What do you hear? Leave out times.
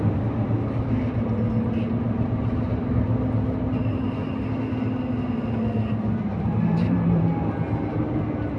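Interior of a Mercedes-Benz O530K Citaro C2 city bus under way: diesel engine and ZF EcoLife automatic gearbox running.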